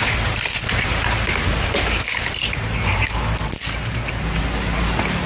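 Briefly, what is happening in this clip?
Knife blade shaving thin curls off a dry wooden stick to make a feather stick.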